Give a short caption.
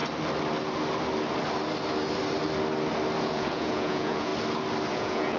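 A paperboard sheet-cutting machine running steadily as a continuous brown board sheet feeds through its rollers. It makes a loud, even mechanical drone with a constant hum.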